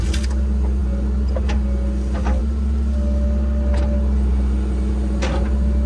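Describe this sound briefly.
Engine of a land-clearing machine running steadily with a constant low drone.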